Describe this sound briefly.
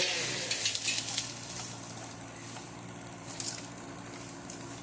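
Kubota K008-3 mini excavator's small three-cylinder diesel running steadily while the boom and bucket tear out a bush.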